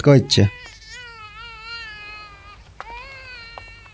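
Swaddled infant crying: two faint, wavering wails, the first starting about a second in and lasting about two seconds, the second starting about three seconds in.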